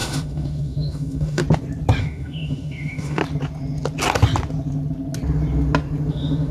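Hands handling a cardboard tea box and a brass teapot: scattered clicks and taps, the loudest a sharp knock about three and a half seconds in, over a steady low hum. A few faint bird chirps.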